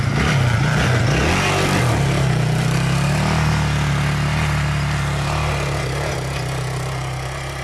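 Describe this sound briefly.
Four-wheeler (ATV) engine running, its note rising and falling as it is throttled up and eased off several times.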